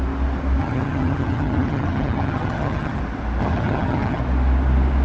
one minute for this corner: Partizanska cesta 7
Maribor, Slovenia, 20 August 2012, 18:44